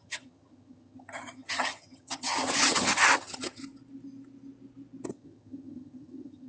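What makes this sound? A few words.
rustling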